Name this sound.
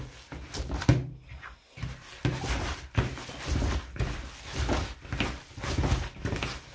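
meat kneading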